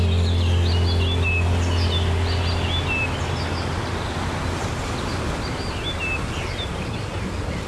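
Small birds chirping and twittering over a steady outdoor noise bed. A low steady hum underneath fades out over the first few seconds.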